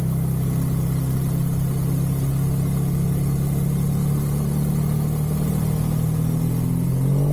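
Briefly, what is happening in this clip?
BMW R1200 GSA's flat-twin boxer engine running at steady road speed.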